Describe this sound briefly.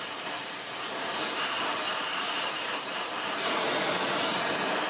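Gas torch flame hissing steadily while brazing a crack in a cast-iron exhaust manifold with brass rod.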